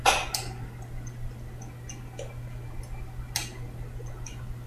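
A few soft, scattered clicks and taps over a steady low electrical hum, typical of a mouse and desk being handled.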